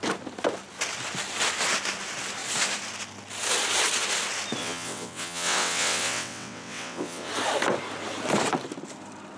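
Packing tissue paper crinkling and a fabric soft top rustling as they are pulled and lifted out of a cardboard box, with a few short sharp crackles of handling.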